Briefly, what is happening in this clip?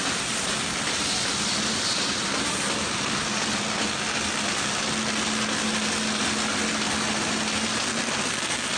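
Square-bottom paper bag making machine running.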